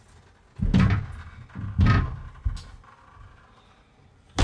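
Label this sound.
thump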